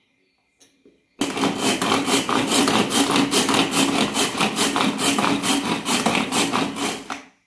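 Hand-pulled string food chopper whirring as its blades spin through passion fruit pulp. It is pulled over and over in quick succession for about six seconds, starting about one and a half seconds in and stopping suddenly.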